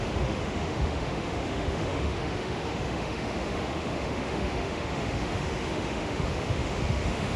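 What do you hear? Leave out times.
Ocean surf: waves breaking offshore and washing up a sandy beach, a steady rushing noise that swells a little now and then.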